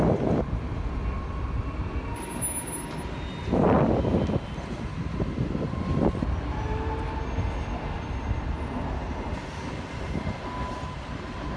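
Sapsan (Siemens Velaro RUS, EVS1) high-speed electric train passing at speed: a steady rush of rolling noise with louder swells at the start and about three and a half seconds in, fading away toward the end.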